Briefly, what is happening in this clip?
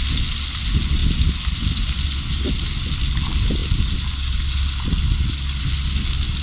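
Redfish fillets sizzling steadily in a frying pan on a portable gas camp stove, with a low uneven rumble underneath.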